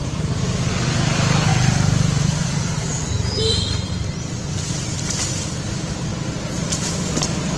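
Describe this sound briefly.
Motor vehicles passing.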